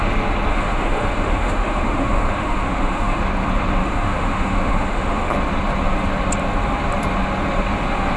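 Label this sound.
vehicle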